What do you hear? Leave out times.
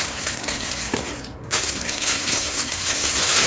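Thin clear plastic packaging crinkling and rustling as metal coat hooks and brackets are pulled out of their bags.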